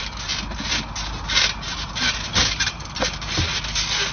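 Scuffing, rustling and creaking from people bouncing on a trampoline's mat and springs, with a few dull thumps in the second half.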